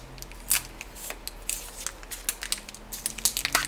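Foil wrapper of a small chocolate being peeled open by fingers: a run of quick, irregular crackles and crinkles, thickening into a dense crinkle near the end.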